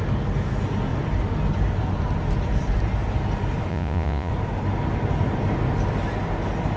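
Car driving along a road: a steady engine and tyre rumble.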